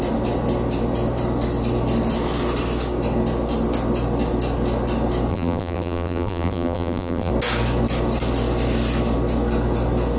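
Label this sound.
spatula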